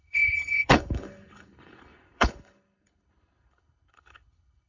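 A shot timer's start beep, one steady high tone about half a second long, then a carbine shot, and about a second and a half later a single pistol shot fired after the rifle-to-pistol transition.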